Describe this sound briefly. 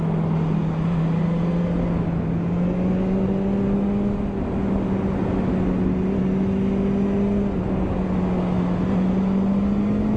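Motorcycle engine running while riding, with wind rush over the microphone.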